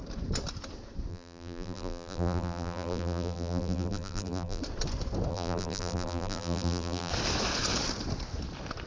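Wind buffeting the microphone over the rattle and clicks of a mountain bike riding a rough dirt trail, with a brief hiss about seven and a half seconds in.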